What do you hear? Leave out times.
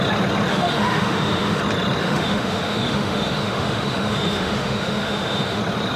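Steady hum of an idling vehicle engine.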